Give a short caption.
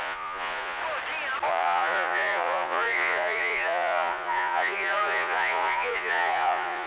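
CB radio receiver with crowded, garbled radio chatter: several voices talking over one another through the static, with steady heterodyne whistles that come and go, typical of long-distance skip.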